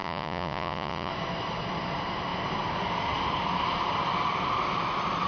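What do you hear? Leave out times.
Nagoya Municipal Subway 6050 series train running through a tunnel, heard from inside the car: a steady rumble of wheels on rail with motor hum, holding an even level.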